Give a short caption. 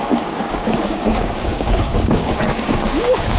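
Mountain bike riding along a dirt trail: steady tyre and wind noise with frequent rattles and knocks from the bike over rough ground.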